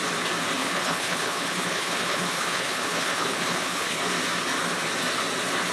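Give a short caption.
Shower running in a small bathroom: a steady hiss of falling water.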